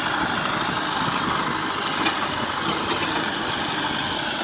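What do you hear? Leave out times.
Kubota M6040SU tractor's diesel engine running steadily while it tows a trailer across a field.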